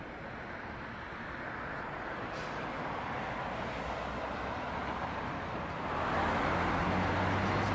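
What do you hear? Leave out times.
Road traffic passing.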